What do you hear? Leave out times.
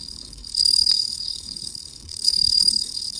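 Bell crickets (suzumushi, Meloimorpha japonica) singing: a male with forewings raised, rubbing them together in a high, ringing trill.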